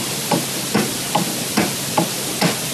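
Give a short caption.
Escapement of a homemade cardboard clock ticking.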